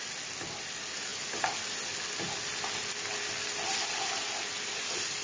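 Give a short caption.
Chopped tomatoes and onions sizzling in oil in a nonstick kadhai, sautéed for the tomato-onion base while a spatula stirs and scrapes through them. The sizzle is a steady hiss, with a few sharp knocks of the spatula against the pan.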